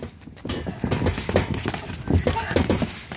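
Irregular thuds and scuffs of two children sparring in boxing gloves: punches landing and sneakers shuffling on the ring canvas.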